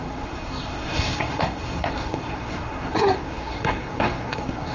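A baby in a plastic baby walker knocking against it: a string of sharp plastic knocks at uneven spacing, with one short cough about three seconds in.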